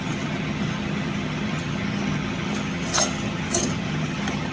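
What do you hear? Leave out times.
Steady low electrical hum.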